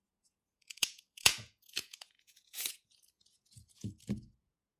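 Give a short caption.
Fresh celery stalks snapped and torn apart by hand.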